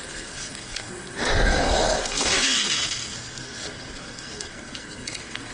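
Handling of a spinning rod and reel: a sharp click about a second in and two quick clicks near the end, with a breathy exhale in the middle.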